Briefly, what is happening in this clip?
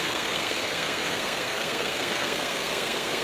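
Light propeller aircraft in steady flight, its engine, propeller and airflow heard inside the cabin as an even, unbroken rushing noise with no distinct tones.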